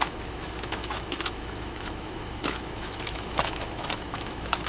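Wrapping paper crinkling and rustling as it is pulled open and handled, a scatter of short crackles over a steady low hum.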